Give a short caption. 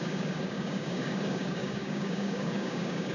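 Renault Clio 172 Cup's 2.0-litre four-cylinder engine at high revs, heard from inside the cabin at track speed over wind and tyre noise.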